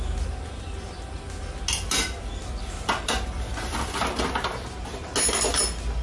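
Kitchen utensils clinking and knocking as spices are spooned into a steel pressure cooker and the jar and spoon are set down on the counter. There are single sharp clicks about two seconds in and again around three seconds, then a quick run of clinks near the end.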